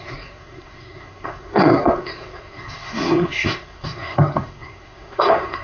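A single sharp knock about one and a half seconds in from the glass mixing bowl of dough being handled on the wooden worktop, with quieter handling sounds around it.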